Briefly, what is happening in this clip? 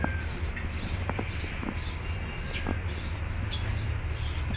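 Cats mewing in short, scattered calls over a steady low rumble.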